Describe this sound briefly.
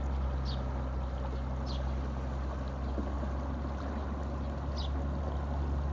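Steady low rumble of wind on the microphone over flowing river water, with scattered light clicks and ticks through the first two-thirds.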